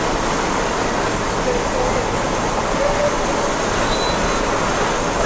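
An insect trilling high-pitched in repeated phrases of about half a second to a second with short breaks, over a steady low background hum.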